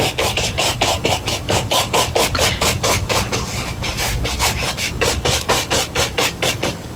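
Paintbrush stroking paint onto a canvas shoe: quick, faint scratchy brush strokes, about five a second, that stop near the end.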